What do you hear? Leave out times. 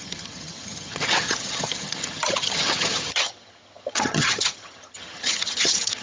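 Knife chopping vegetables on a split-wood cutting board: irregular sharp taps of the blade striking the wood.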